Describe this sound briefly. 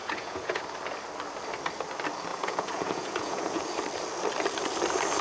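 Model railway train running on the track.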